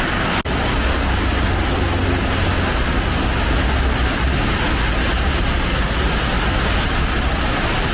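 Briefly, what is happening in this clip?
City street noise in the rain.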